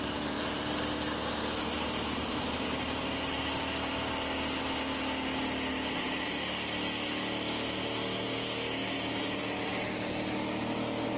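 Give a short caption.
V8 car engines, a Ford Mustang 5.0 among them, pulling hard side by side in a highway roll race, with wind and road noise.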